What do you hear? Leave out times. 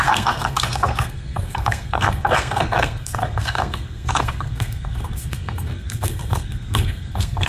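A wooden stick stirring salt into water in a plastic tub: irregular small clicks and scrapes against the tub, over a faint steady low hum.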